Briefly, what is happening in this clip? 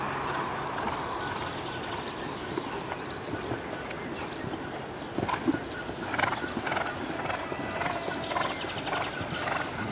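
A show-jumping horse cantering on turf, its hoofbeats heard as a run of knocks.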